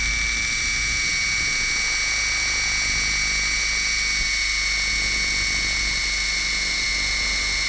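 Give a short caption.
Radio-controlled helicopter in flight, heard through a camera mounted on the machine itself: a steady high whine over the running noise of motor and rotor.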